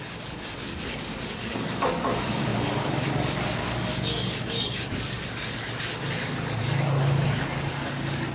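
Wood being sanded in a workshop: a steady rasping rub with a low hum underneath that grows louder about six and a half seconds in.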